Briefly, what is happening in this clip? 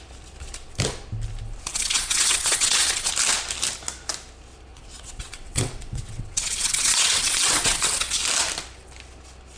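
Trading card pack wrappers being torn open and crinkled by hand, in four spells of rustling with quieter pauses between them.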